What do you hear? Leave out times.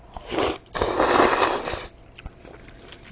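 A person slurping noodles from cold spicy broth: a short slurp.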